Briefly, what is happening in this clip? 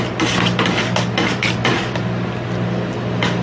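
Two metal spatulas chopping and scraping ice cream mix on a steel cold plate for rolled ice cream: rapid clacks and scrapes of metal on metal, with a steady low hum underneath.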